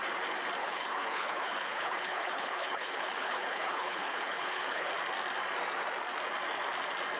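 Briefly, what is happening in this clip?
An ATV's engine running steadily under way, with a dense even noise and no change in speed or load.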